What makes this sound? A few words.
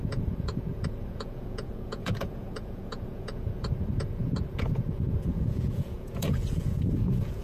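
turn signal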